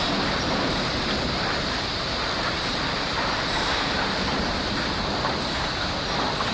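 Loud, steady din of a sawmill board line running, its conveyors and rollers carrying sawn boards. It is an even noise with no distinct knocks or strokes and a steady high hiss on top.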